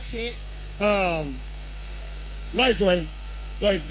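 Steady electrical mains hum runs under a voice calling out over a microphone. There are two long calls, each falling in pitch, and a third starts near the end.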